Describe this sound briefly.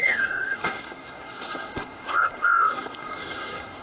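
A person whistling a slow tune: held, pure notes with slides between them, stepping down in pitch over the phrase, plus a few faint clicks.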